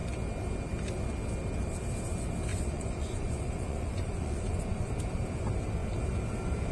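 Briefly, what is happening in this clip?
Steady low rumble of a Hokuriku Shinkansen train running, heard from inside the passenger cabin.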